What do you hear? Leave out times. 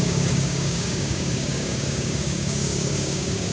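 Steady low rumble of an engine running, with a few held hum tones.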